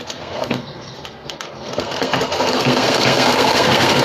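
Sewing machine stitching lace trim onto cotton fabric: a few light clicks at first, then about two seconds in the machine starts up, grows louder over a second and runs steadily.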